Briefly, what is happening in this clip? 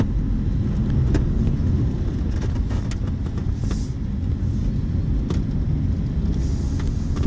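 Lamborghini Huracán's V10 engine and road noise heard from inside the cabin while the car is driven: a steady low rumble with scattered short knocks.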